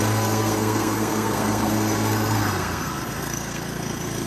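Cub Cadet XT1 lawn tractor's engine running at full throttle with the mower blades just engaged. A strong low hum in the first three seconds then eases to a steadier, slightly quieter running.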